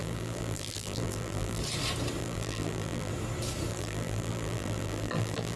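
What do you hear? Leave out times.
Soaked rice tipped into a pot of hot water with soft splashes.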